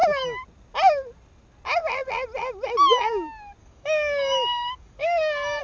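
Yorkshire terrier howling along in a string of high, wavering notes: several separate howls whose pitch slides up and down and wobbles, with one note held steady near the end.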